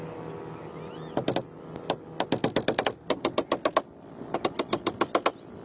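Quick runs of sharp hammer taps on the wooden frame of a boat built from plastic drums, about six to eight strikes half a second in several bursts, over a steady low hum.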